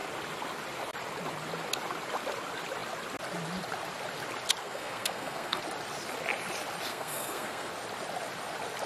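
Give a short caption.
Steady rushing of running water, like a stream, with a few faint clicks over it.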